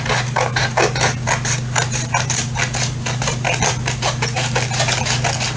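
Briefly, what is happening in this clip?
Scissors cutting paper.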